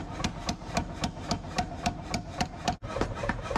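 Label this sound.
power hammer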